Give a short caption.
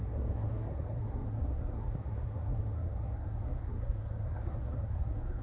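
Airbus A400M Atlas in flight at a distance.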